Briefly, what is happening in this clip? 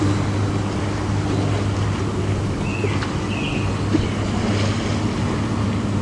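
A steady low hum with a constant hiss underneath: background noise of the recording. A few faint, short, higher-pitched chirps come and go within it.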